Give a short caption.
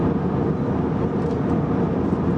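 Steady cabin noise of a jet airliner in flight, heard from inside the passenger cabin: engines and rushing air with a constant hum, and a few faint ticks.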